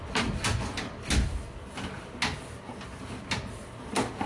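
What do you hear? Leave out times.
Sewer inspection camera being pushed down a drain line through a plumbing stack: irregular sharp clicks and knocks, about a dozen, as the push cable and camera head are fed into the pipe.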